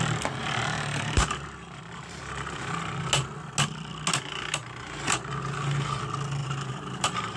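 Two Beyblade Burst tops, Spriggan Requiem and Revive Phoenix, whirring as they spin on a plastic stadium floor, with repeated sharp clacks as they collide. The loudest clack comes a little under one and a half seconds in.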